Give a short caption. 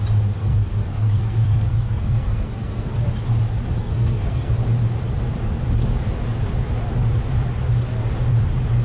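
Steady low rumble of wind buffeting the camera microphone, with riding noise from a bicycle ride, and no single clear event standing out.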